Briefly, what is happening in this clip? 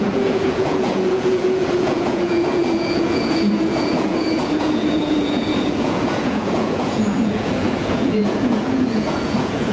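JR West 283 series tilting limited-express electric train running out of the station and round a tight curve, with continuous rolling noise from wheels on rail.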